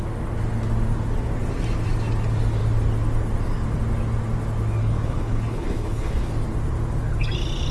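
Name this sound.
bird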